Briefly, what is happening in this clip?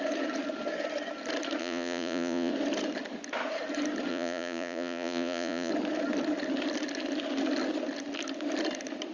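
A bicycle riding over a dirt BMX pump track, heard through a bike-mounted camera: steady rushing wind and tyre noise with scattered rattles and clicks from the bike.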